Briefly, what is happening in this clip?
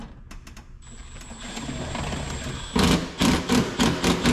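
Milwaukee cordless driver running a screw into a truck's door trim panel.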